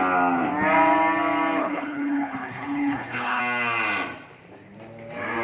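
Calves mooing: about four drawn-out calls one after another, a short lull about four and a half seconds in, then calling again.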